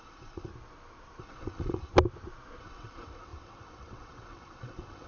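Low rumble of wind and riding noise on the microphone of a camera mounted on a moving motorcycle, with a single sharp click about two seconds in.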